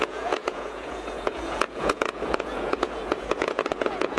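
Aerial fireworks display: a rapid, irregular string of sharp bangs and cracks from shells bursting overhead, many in quick succession.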